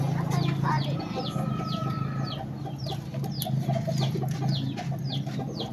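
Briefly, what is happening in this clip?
Chickens clucking.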